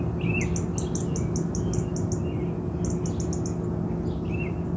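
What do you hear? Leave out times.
Open hive of honey bees humming: a steady low drone from the bees on the frames.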